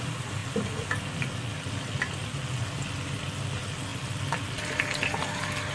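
Dough cup deep-frying in hot oil around an upturned steel bowl, a steady sizzle. Light metal clicks from tongs against the bowl and pan come more often in the last second or so, as the bowl comes free of the fried shell.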